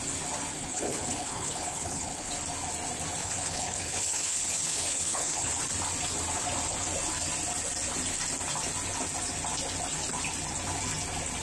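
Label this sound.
frying oil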